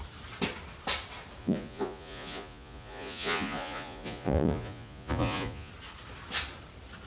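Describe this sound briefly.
Putty knife spreading and scraping drywall joint compound into an inside corner, in irregular strokes with a few sharp taps of the knife.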